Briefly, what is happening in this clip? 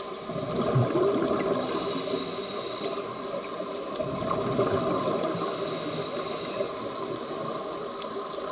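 Diver's scuba regulator breathing heard underwater.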